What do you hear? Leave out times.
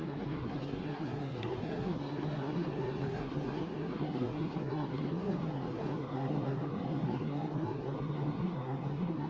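Steady road and tyre noise.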